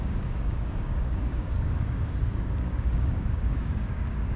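Wind rumbling on the microphone of a walking camera, a steady low rumble with faint outdoor background noise under it.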